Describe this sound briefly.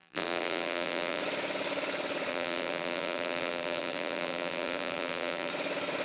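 Impact wrench hammering on a rust-seized lower rear shock bolt that has just been heated with a torch.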